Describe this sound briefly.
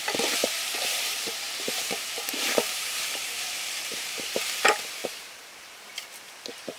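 Hot oil sizzling in a metal pot with curry leaves and a pandan leaf.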